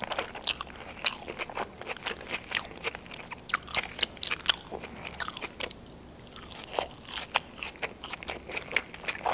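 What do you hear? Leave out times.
Close-miked eating of a cheeseburger and fries: bites and chewing with many irregular crisp crunches and wet mouth clicks.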